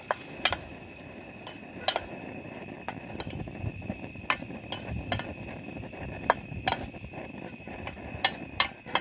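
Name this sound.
spoon and pan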